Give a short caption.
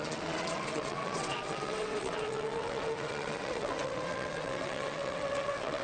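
Subaru Impreza 555 rally car's turbocharged flat-four engine, heard from inside the cabin, accelerating hard.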